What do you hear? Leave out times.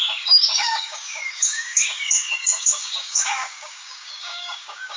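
A flock of hens clucking.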